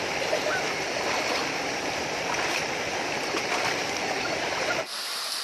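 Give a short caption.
Shallow river running over rocks, a steady rush of water.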